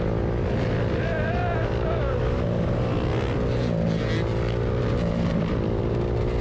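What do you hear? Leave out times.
Quad (ATV) engine running under way, its pitch rising and falling with the throttle, among other dirt bikes and quads.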